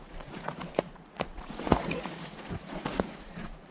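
Footsteps crunching and snapping over dry twigs, pine needles and grass on a forest floor: an irregular series of crackles and clicks.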